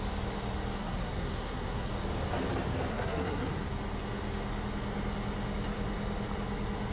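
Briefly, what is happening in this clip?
Crane engine running steadily.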